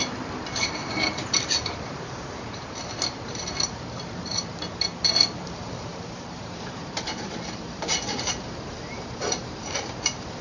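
A metal molding spoon scraping through molding sand and clinking lightly against a cast-iron handwheel pattern, in several short groups of scrapes and ticks, as the sand is cut down to the parting line of a sand mould.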